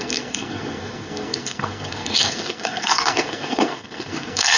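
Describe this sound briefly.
Crushed ice being crunched and chewed in the mouth, in several bursts of crisp crunching with quieter chewing between.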